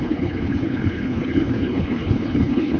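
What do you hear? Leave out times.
Electric commuter train passing close by: a steady loud rumble of steel wheels on the rails, with a faint high whine over it.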